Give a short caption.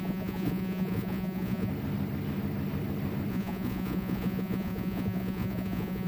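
A steady low mechanical hum, like a fan or motor running close by.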